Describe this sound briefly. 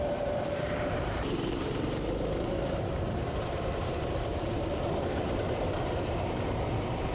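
Go-kart's small engine running steadily under way.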